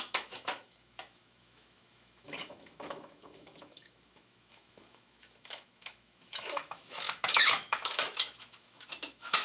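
Floor corker driving a cork into a glass wine bottle: a few knocks and clinks as the bottle is handled and set on the stand, then a run of squeaks and clatter near the end as the lever is pushed down and the cork is squeezed in.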